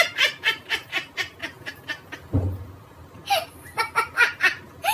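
A young woman laughing hard in rapid bursts, about four or five a second. She pauses briefly in the middle and then laughs again near the end.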